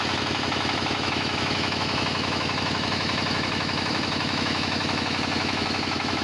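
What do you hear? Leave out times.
Inda 28 hp single-cylinder diesel engine running steadily on test, its firing strokes an even, regular knock, belt-driving an ADK 22.5 kVA generator.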